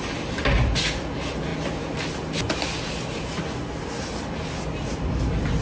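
A single sharp knock about half a second in, then a few faint clicks and handling sounds.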